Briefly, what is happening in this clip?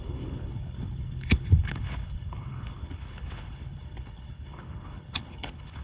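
Hand pruning shears snipping small durian branches: about six sharp clicks of the blades closing, spread out.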